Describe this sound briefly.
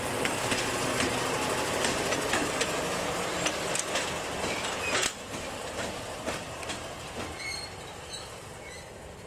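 D9E diesel locomotive running light past at close range: its engine is running and its wheels clack over the rail joints at a steady rhythm.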